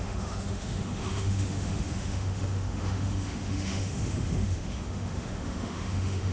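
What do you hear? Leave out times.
Slow-moving engineering train of hopper wagons rolling past, with a steady rumble and low hum from wheels and running gear.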